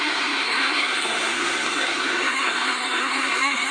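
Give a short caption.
Electric food processor running steadily as it grinds a ground-beef mixture.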